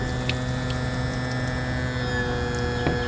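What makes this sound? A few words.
power trim motor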